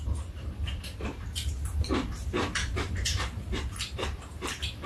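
People eating ramen noodles: close chewing and slurping mouth sounds, a string of short, irregular wet smacks and clicks.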